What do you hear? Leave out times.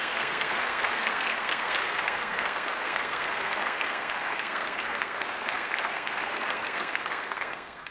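Audience applauding.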